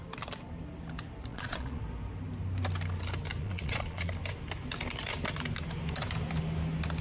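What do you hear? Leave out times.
Clear plastic clamshell food boxes clicking and crackling as they are opened and handled, in quick irregular clusters, over a steady low rumble.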